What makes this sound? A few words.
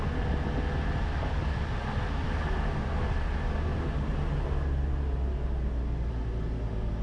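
van engine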